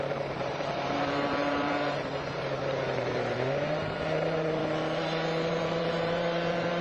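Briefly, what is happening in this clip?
Kawasaki KH500's two-stroke three-cylinder engine running hard under way, its note stepping up and down in pitch several times as the revs change through the curves.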